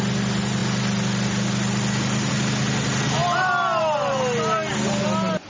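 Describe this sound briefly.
Jet ski engine running steadily at towing speed with water spray rushing.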